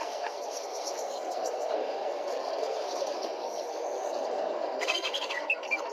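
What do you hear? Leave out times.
Water sloshing and splashing as African elephants wade and bathe in a waterhole.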